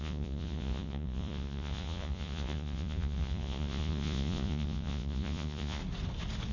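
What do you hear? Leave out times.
Wind rumbling on the microphone, with dry leaves rustling and crackling underfoot and gear being handled and unstrapped from a loaded cart.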